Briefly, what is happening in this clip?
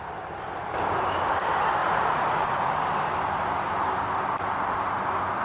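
Careland solar-powered ultrasonic animal repeller triggered by its motion sensor, giving off the audible part of its deterrent signal.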